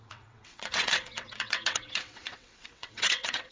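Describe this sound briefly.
Aluminium roof ladder parts clicking and rattling as they are handled.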